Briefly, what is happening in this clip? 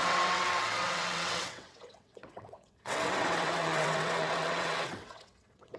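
Electric stick blender running in a pot of pumpkin soup, puréeing the cooked pumpkin in broth.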